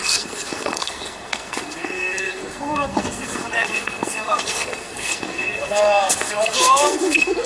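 Tennis balls struck by rackets and bouncing on a hard court, a scattering of sharp pops with the loudest near the end. People's voices come in between the hits.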